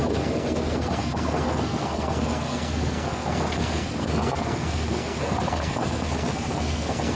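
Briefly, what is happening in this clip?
A boat's engine running with a steady low drone, with wind buffeting the microphone and water rushing past.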